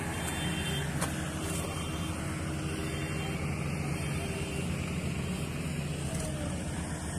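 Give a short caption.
Diesel farm machinery engine running steadily, a low even drone.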